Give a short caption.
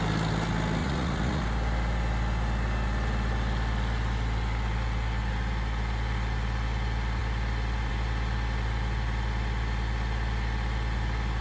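Diesel tractor engines running under load as they pull trolleys through a muddy field. The engine note wavers and shifts for the first part.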